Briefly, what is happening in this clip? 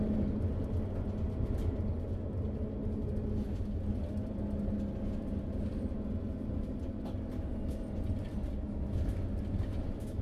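Setra S415 NF city bus running.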